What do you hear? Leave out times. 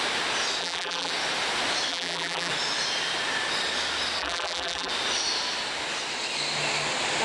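Steady rush of falling water, with short high bird calls now and then over it.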